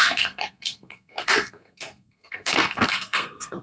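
Metallised anti-static plastic bag crinkling in irregular bursts with short pauses, as hands open it and draw a circuit board out.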